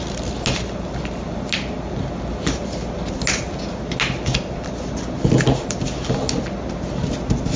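Sheet of paper being folded and creased by hand: scattered sharp crinkles and clicks of the paper, about one a second, with a short cluster of them a little past halfway.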